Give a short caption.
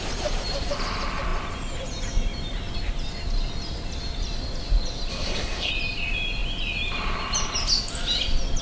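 Small birds chirping and twittering in scattered bursts, with two busier spells of chatter, over a steady outdoor background.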